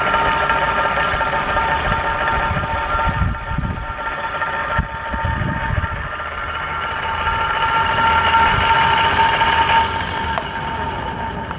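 Brushless geared front hub motor (48V 500W) spinning its 20-inch wheel with no load: a steady whine of motor and gears over a whirring hum. The whine eases off about nine and a half seconds in, followed by a single click.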